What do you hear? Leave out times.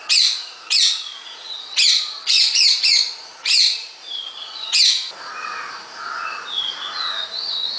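Parakeets calling.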